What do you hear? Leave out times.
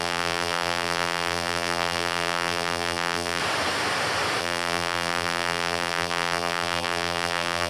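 A steady, even rushing noise with nothing standing out from it and no change in level.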